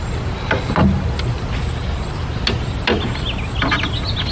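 A few sharp separate knocks and clicks as a long thin canoe rib is handled and worked into the foam-lined hull; the loudest come about a second in and just after three seconds. A low steady rumble runs underneath.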